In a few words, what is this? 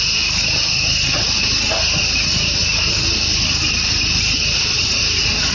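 insects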